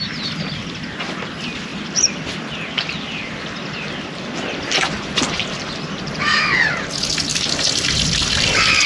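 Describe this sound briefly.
Wet sounds of soft tidal mud and water.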